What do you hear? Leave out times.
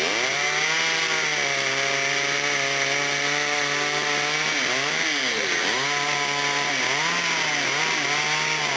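Chainsaws carving wood, their engines running at high speed. The pitch dips and climbs back several times as the throttle is eased off and opened again.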